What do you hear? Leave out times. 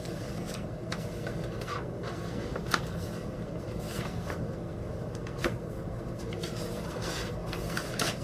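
Cardboard LP record jacket and paper sleeve being handled.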